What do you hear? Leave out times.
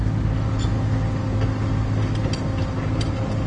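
Caterpillar 335 excavator's diesel engine running continuously under hydraulic load while backfilling.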